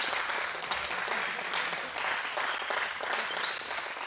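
A group of people clapping, a dense patter of hand claps with a few short high-pitched squeaks mixed in.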